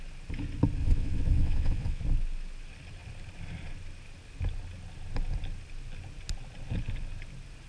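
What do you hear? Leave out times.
Water lapping and sloshing.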